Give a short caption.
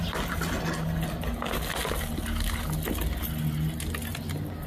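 Plant stems and dry soil rustling and crackling as gloved hands pull tangled plants out of a plastic planter box, with scattered sharp clicks.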